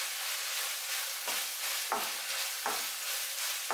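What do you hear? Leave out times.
Minced beef, peppers and spring onions sizzling steadily in a hot frying pan. Chopped spring onions are tipped in from a plastic cutting board.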